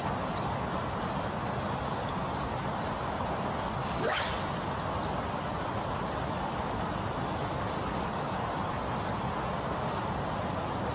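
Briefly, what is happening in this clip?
Steady rush of a fast, high river.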